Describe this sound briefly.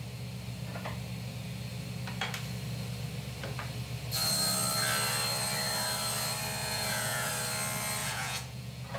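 A few light knocks.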